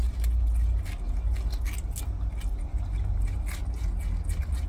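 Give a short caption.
Prairie dogs chewing pieces of kabocha squash: quick, irregular little crunchy clicks of nibbling. A steady low hum sits underneath.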